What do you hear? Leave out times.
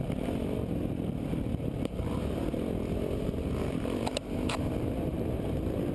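Dirt bike engine heard from onboard while riding a motocross track, its pitch rising and falling as the throttle opens and closes over the ruts and bumps.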